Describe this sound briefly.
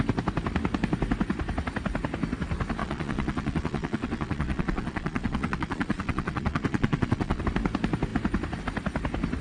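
Drone in flight: a steady, low fluttering rush of rotors and airflow that holds unchanged throughout.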